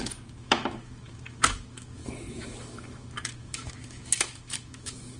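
Scattered sharp clicks and taps of steel needle-nose pliers and fingers working a cable connector loose inside the open chassis of a Fostex X-15 cassette four-track recorder, with a short rustle a little after one and a half seconds in, over a faint steady low hum.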